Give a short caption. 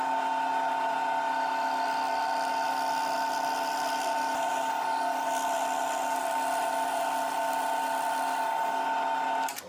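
Table saw motor running with a steady whine.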